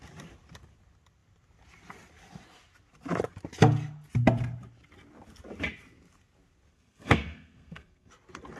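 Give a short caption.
Irregular clatter of metal parts and tools being handled and worked loose from a car's floor and footwell, with knocks, rattles and scrapes.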